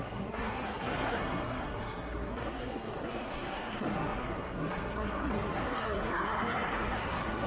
cathedral renovation, Torun Poland
sounds of the renovation work inside the cathedral